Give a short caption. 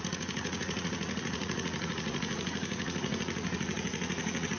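Antique John Deere tractor engine working under load, pulling steadily against a pull truck with an even, unchanging engine note.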